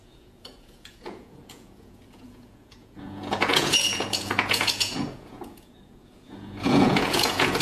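Refrigerator door ice dispenser running twice, each time for about two seconds: a steady motor hum with ice cubes clattering into a stainless steel cup. A few light clicks come before the first run.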